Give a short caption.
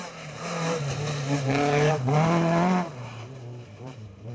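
Rally car engines revving hard through corners, one car after another, the pitch climbing and dropping sharply as the drivers lift, brake and change gear. Among them is a Mk2 Ford Escort.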